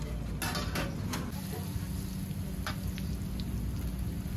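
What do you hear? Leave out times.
Stir-frying in a wok: food sizzling in the hot pan while a metal spatula scrapes and knocks against it several times, over a steady low rumble.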